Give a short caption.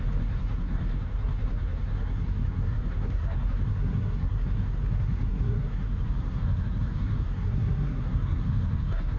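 Suzuki Bandit 1200's inline-four engine idling steadily.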